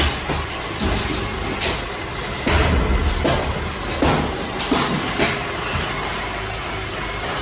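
Cardboard boxes being set down and stacked by hand inside a steel shipping container: a series of thuds and knocks, about seven in all, the loudest about two and a half seconds in, over a steady low rumble.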